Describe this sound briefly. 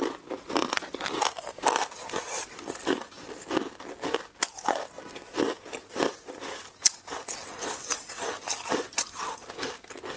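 Frozen carbonated matcha ice cubes being bitten and chewed, a dense, irregular run of sharp crunches and cracks.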